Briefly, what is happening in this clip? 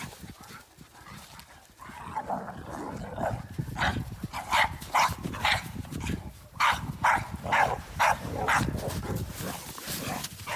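Dogs barking.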